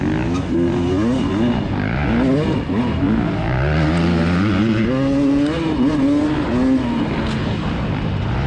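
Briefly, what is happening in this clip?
Off-road dirt bike engine heard close up from the rider, revving up and falling back over and over as the throttle is worked through a wooded racing trail.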